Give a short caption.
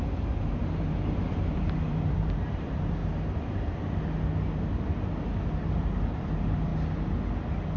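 Steady hum and drone of a stationary SMRT C151C metro train held at the platform with its doors open, its onboard equipment running while it waits for the train ahead to clear the next station. A low hum in the drone swells and fades slightly.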